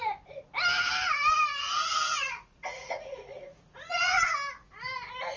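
A small child crying in loud, high-pitched wails: one long wail about half a second in, then shorter sobbing cries after it.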